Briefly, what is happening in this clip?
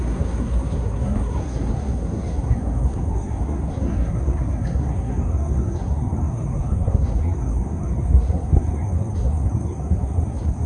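A cat licking its fur close up.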